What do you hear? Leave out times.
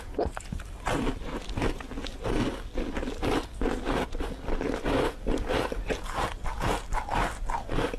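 Close-miked biting and chewing of frozen milk ice: a dense, irregular run of brittle crunches as frozen pieces are bitten and crushed between the teeth.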